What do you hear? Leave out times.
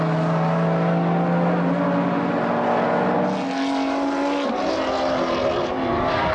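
Several GT race cars' engines accelerating hard, one after another. The pitch climbs and drops back at each upshift, and the overlapping engine notes of different cars run on without a break.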